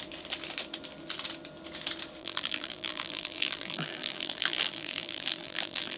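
A small ration-pack packet crinkling and crackling as it is worked open by hand, with quick, irregular clicks.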